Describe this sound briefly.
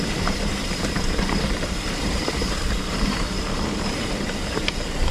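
Electric mountain bike on a trail: the rear hub ratcheting steadily as the bike rolls, with irregular knocks and rattles from the bike over rough ground.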